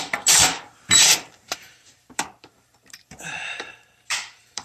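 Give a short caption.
Cordless drill/driver driving screws into the wooden rail of a pool table in short trigger bursts.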